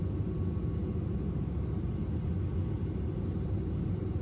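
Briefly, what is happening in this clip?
Airbus A319-100 airliner in flight, heard inside the cabin over the wing: the steady, unbroken low rumble of the jet engines and airflow.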